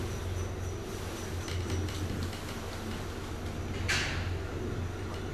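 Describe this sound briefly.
Otis elevator car travelling down between floors: a steady low hum with a faint high whine and light clicks and rattles from the car.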